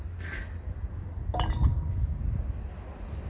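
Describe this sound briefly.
A few separate clinks and knocks of kitchen dishes and utensils.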